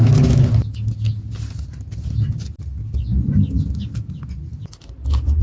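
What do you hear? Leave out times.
Thin plastic mailer bag being handled, peeled and folded close to the microphone.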